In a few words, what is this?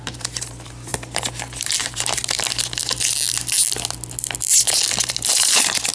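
foil wrapper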